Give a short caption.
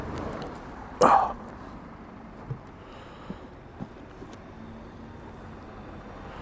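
Givi Trekker Outback aluminium motorcycle top box being opened and shut.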